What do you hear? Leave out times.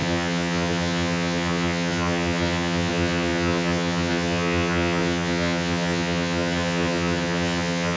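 Aquarium pump running: a steady low hum with a constant hiss of moving water.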